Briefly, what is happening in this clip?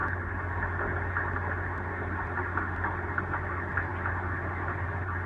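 Steady low hiss with a constant low hum from an open microphone on a streamed lecture's audio channel, with no speech.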